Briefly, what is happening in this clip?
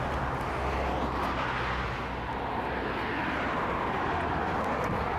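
Steady rumble of vehicle traffic, with a low engine hum under it, slowly swelling and easing.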